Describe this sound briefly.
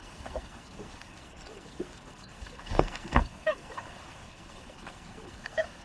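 Handling noise as a largemouth bass is unhooked from a landing net on a boat deck: faint rustling with a few knocks.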